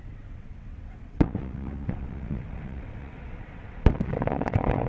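Fireworks: a single sharp bang about one and a half seconds in, then another bang about four seconds in, followed at once by a dense crackle of many small pops.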